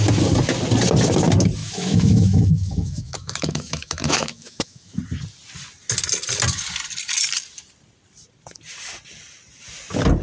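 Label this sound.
keys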